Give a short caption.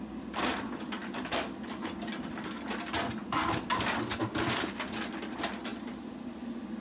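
JCB 3DX backhoe loader's diesel engine running steadily while the backhoe bucket digs into stone rubble, with frequent irregular knocks and scrapes of rock against the steel bucket.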